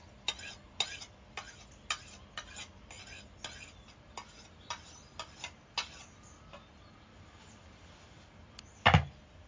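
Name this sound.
utensils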